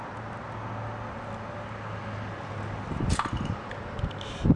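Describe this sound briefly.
Wind buffeting the camera microphone in gusts, with scattered knocks and rustles of handling and movement.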